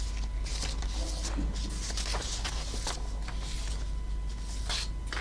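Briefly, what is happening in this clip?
Sheets of perforated-edge paper rustling and crackling as pages are turned over by hand, in a run of short, irregular rustles over a steady low hum.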